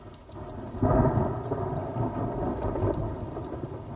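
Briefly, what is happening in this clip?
Thunderstorm: two loud rolls of thunder.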